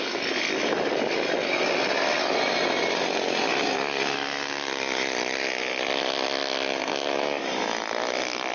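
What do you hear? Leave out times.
Sport quad (ATV) engine revving hard, its pitch repeatedly climbing and dropping as the rider accelerates and lets off.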